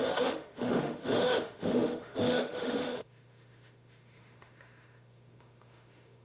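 A hand tool scraping along a small walnut block in about six quick back-and-forth strokes, then it stops about three seconds in, leaving only faint room noise.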